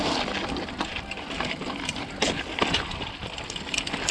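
Mountain bike ridden over a rocky dirt singletrack: tyres crunching over dirt and stones, with the bike rattling in frequent sharp clicks and knocks over a steady rumble of wind on the handlebar camera's microphone.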